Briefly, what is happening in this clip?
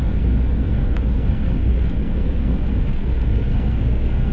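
Steady low rumble of a vehicle driving at highway speed, tyre and engine noise heard from inside the cabin.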